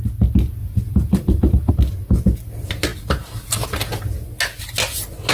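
Distress ink pad dabbed quickly and repeatedly onto a red rubber brick-wall stamp, about four dull taps a second, stopping about two and a half seconds in. A few sharper clicks and knocks follow, the loudest about five seconds in.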